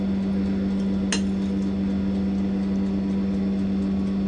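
A single light clink of a metal spoon against a dish about a second in, over a steady low hum.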